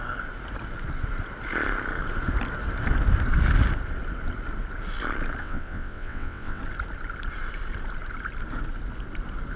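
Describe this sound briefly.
Small ocean swells lapping and sloshing against a waterproof action camera riding at the water's surface.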